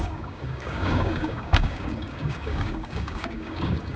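Steady low rumble on an open boat deck while hands handle rockfish on a plastic measuring board, with one sharp knock nearly two seconds in.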